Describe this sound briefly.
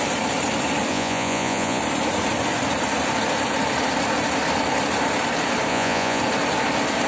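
AMAR power paddy thresher running steadily as paddy is fed into its threshing drum, a constant loud machine noise with an engine running in it.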